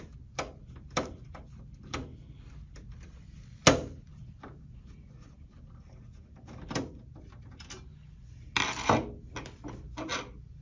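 Scattered faint clicks and knocks of a screwdriver and hands working inside an open steel desktop computer case, as the screw holding the capture card's bracket is backed out. One sharper click comes about four seconds in, and a brief scrape near the end.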